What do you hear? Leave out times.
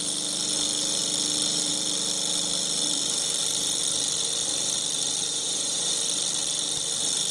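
Small hot-air Stirling engine running at a steady speed on its spirit-lamp flame, its flywheel and piston making a continuous mechanical running noise.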